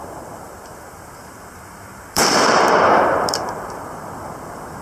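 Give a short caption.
Smith & Wesson 629 revolver firing 240-grain .44 Magnum rounds.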